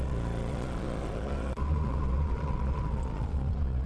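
Honda automatic scooter's single-cylinder engine running while it is ridden, with steady engine tones at first. About two seconds in the sound cuts out for an instant, and after that the engine comes back rougher and louder, mixed with wind noise on the microphone.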